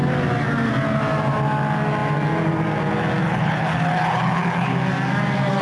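Engines of many banger racing cars running together on the track: a steady, loud mass of engine noise with several engine pitches heard at once.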